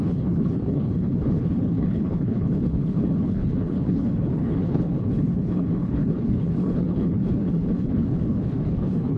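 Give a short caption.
Cabin noise of an Airbus A330-300 with Rolls-Royce Trent 772B turbofans at takeoff thrust during the takeoff roll, liftoff and climb-out: a loud, steady rumble with a steady whine above it.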